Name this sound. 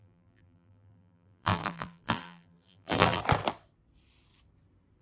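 plastic boxes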